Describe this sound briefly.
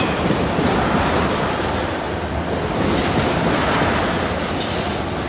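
Freight train of tank cars rolling past below, steel wheels on rail making a steady rumble with scattered clicks over the rail joints.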